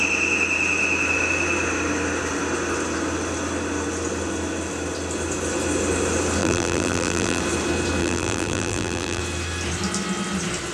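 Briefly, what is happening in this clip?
Tormach SL20 CNC slant-bed lathe starting up and facing a 304 stainless steel bar, with flood coolant spraying on the work. A few clicks and knocks come first.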